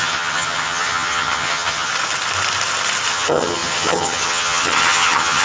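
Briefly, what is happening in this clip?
Stir-fry sizzling steadily in a hot oiled pan as fresh vegetables cook with beef in black bean sauce.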